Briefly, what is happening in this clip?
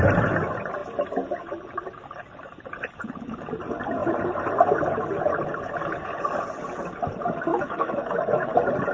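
Muffled underwater sound from a submerged camera in a swimming pool: water churning and bubbling, swelling and fading.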